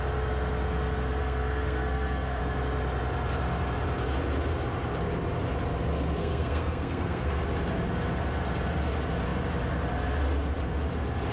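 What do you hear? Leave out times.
County tractor's diesel engine running steadily under load while the Twose hedge trimmer's flail head spins and chops through hedge growth, a constant dense din with many small snaps and crackles from the cut branches. Heard from inside the tractor cab.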